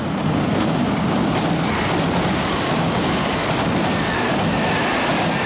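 Kintetsu electric train passing close by on a railway bridge: a loud, steady rumble of wheels on rails, with a faint, slowly falling whine in the second half. It cuts off abruptly at the end.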